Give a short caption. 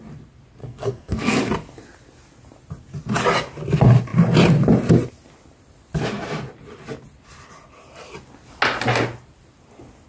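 Unboxing handling noise.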